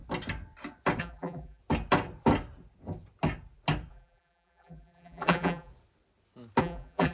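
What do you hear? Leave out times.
An irregular series of knocks and clunks from metal parts and tools being handled and fitted.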